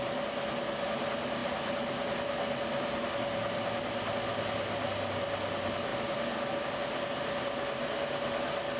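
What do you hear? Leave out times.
Laser engraver running while it etches, its head moving rapidly back and forth: a steady whirring hum with one constant mid-pitched tone.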